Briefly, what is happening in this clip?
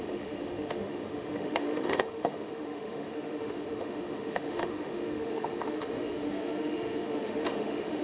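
Siemens IQ1430 front-loading washing machine running a full load on its Easy Care prewash: the drum turns the wet laundry over with a steady motor hum.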